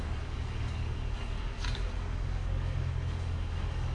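A steady low mechanical hum over street noise, with a short scrape of a metal scoop digging into a tub of ice cream about one and a half seconds in.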